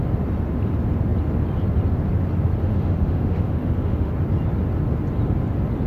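Steady low outdoor background rumble, with a few faint high chirps scattered through it.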